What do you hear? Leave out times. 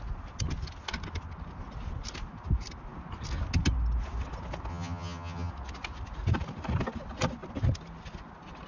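Hand tools clicking and clinking on metal as a front brake caliper is bolted back on and torqued. There are scattered sharp knocks.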